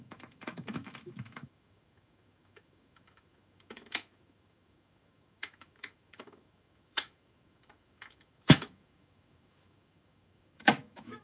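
Small mechanical clicks and clunks from a BSR auto-changer turntable as its tonearm is lifted off the record and returned to its rest. Scattered single clicks follow, the sharpest about eight and a half seconds in and another just before the end.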